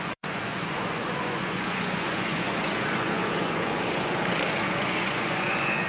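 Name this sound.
wind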